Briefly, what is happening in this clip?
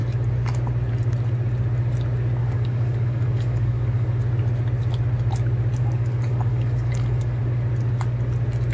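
An old greyhound eating soft, minced wet food from a bowl: wet chewing with many small clicks. Under it runs a steady low hum.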